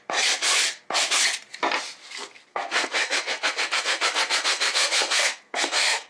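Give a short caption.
Sanding block rubbed back and forth along the edge of an MDF jig part.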